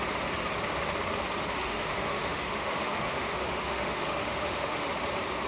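Steady background room noise, a low hum and hiss with no distinct events.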